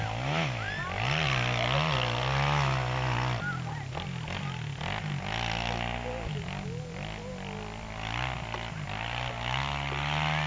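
MXF 250 Cross dirt bike engine revving up and down repeatedly, then running lower and steadier before climbing again near the end, as the bike rides on loose, freshly turned dirt where the rear wheel keeps spinning.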